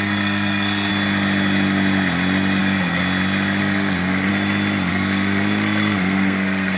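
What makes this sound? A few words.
vacuum cleaner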